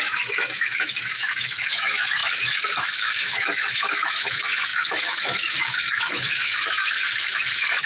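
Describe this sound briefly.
Curry leaves, fenugreek seeds and mustard seeds sizzling and crackling in hot oil in a kadai: the tempering (tadka) frying. A spoon stirs through the oil.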